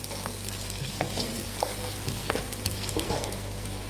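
Chopped garlic and onion sizzling in hot oil in a non-stick wok, stirred with a wooden spatula that taps and scrapes against the pan every so often.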